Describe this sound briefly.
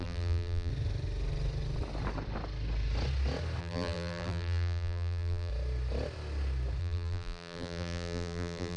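Small off-road vehicle's engine running steadily.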